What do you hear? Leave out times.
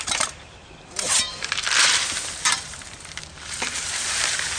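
Gravel poured out of a bucket, a loose rattling rush of stone in two long pours.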